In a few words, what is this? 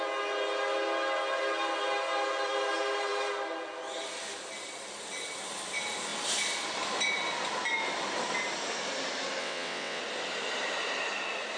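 train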